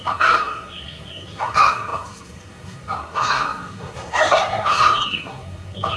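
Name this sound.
chicken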